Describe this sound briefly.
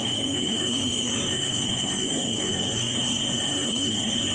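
Steady insect chorus from the trackside forest: several insects each holding a continuous high tone, with a few brief chirps breaking in now and then over a faint low background rumble.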